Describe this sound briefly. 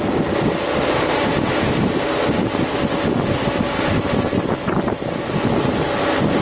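Electric RC helicopter spooling up.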